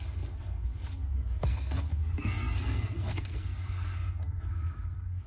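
Plastic fuse puller working a blown blade fuse out of a Toyota Tacoma's under-dash fuse box: a sharp click nearly two seconds in, then a scraping sound over the next second or so. A low steady rumble runs underneath.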